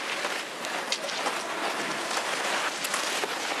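Cross-country skis and poles on groomed snow as skiers skate past: a steady hiss with a few faint clicks.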